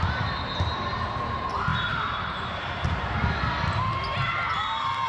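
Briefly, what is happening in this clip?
A ball bouncing repeatedly on a gym floor, with a steady background of crowd voices in a large, echoing hall.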